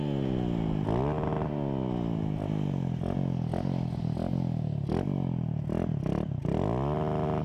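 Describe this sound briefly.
Small motorcycle engine heard from on the bike, its revs rising and dropping back over and over as the throttle is opened and closed, with wind rushing on the microphone.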